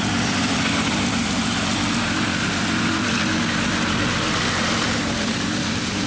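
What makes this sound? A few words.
vehicle engine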